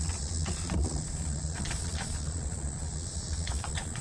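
Cordless nail gun pressed against a 2x4, giving a few faint clicks and one soft knock about a second in, but no nail firing: its battery is flat. A steady insect buzz runs behind.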